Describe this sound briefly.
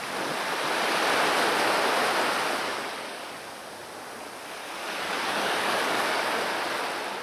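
Black Sea surf.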